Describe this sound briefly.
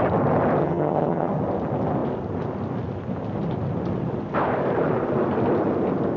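Thunder in a rainstorm.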